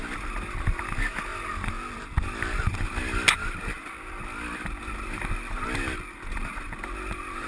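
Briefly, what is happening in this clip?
KTM dirt bike engine running under varying throttle as it rides a rough trail, with repeated knocks and jolts from the bumps and wind buffeting the camera microphone.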